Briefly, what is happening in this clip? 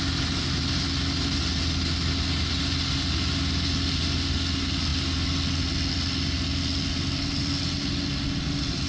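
Sampo-Rosenlew 410 combine harvester running with a steady low drone, slowly fading as it drives away.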